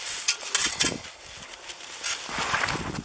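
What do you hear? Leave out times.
Packed snow crunching and scraping under a person crawling and kneeling inside a dug-out snow cave, with clothing rustle. The sounds are irregular.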